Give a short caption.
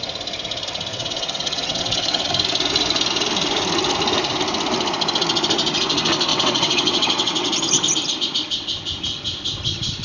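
16mm-scale live-steam garden railway locomotive running with its coaches: a steady steam hiss over a fast, even beat, growing louder as the train comes past.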